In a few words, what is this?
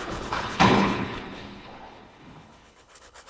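scraping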